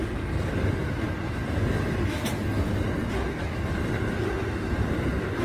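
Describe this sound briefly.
Freight train's container wagons rolling past close by, a steady rumble and clatter of steel wheels on the rails.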